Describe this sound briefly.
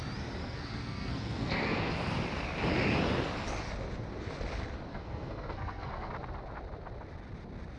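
Wind buffeting the microphone, a rushing noise that swells in gusts several times, with a faint wavering high whine underneath.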